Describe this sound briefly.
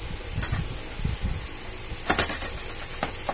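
A cat's claws scratching and pawing at the nylon canopy of an open umbrella, in short scratchy rustles.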